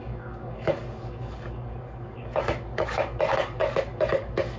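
Plastic spatula knocking and scraping against a plastic mixing bowl while the last of the pudding mixture is scraped out: one knock about half a second in, then a quick run of about ten knocks over two seconds near the end.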